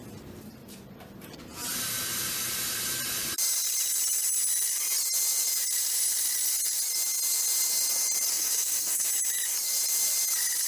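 Angle grinder with a cutoff wheel cutting steel bar stock: a steady high whine over a hiss of sparks and grit. It starts about one and a half seconds in and gets louder once the wheel bites, a couple of seconds later.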